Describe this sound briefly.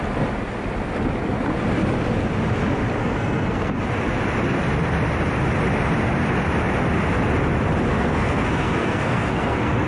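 Ocean surf washing against a rocky seawall, with wind buffeting the microphone.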